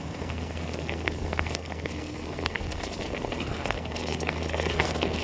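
Chicken broth in an open can sizzling and crackling as a lump of molten aluminum boils it. The pops start about a second in and come faster toward the end, over a steady low hum.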